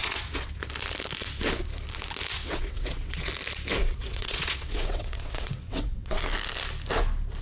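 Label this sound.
slime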